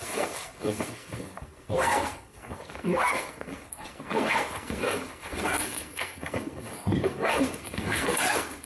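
Zippers on a fabric backpack being pulled shut, one after another: several short zips that rise in pitch.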